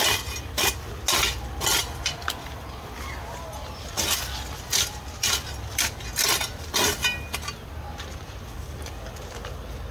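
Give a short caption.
Sharp clicks and snaps in four short clusters of several each, over a steady low rumble, as a man works by hand among young corn plants.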